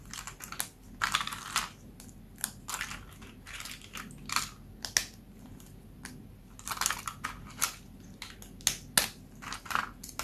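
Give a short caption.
Hands snapping and crumbling brittle soap pieces: an irregular run of dry crunches and crackles.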